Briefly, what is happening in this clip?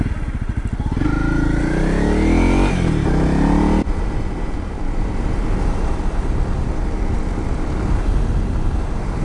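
Honda CRF Rally dual-sport motorcycle's single-cylinder engine accelerating.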